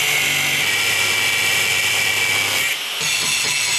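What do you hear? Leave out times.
Angle grinder cutting into the edge of a stainless steel plate: a steady motor whine under the hiss of the disc biting the metal.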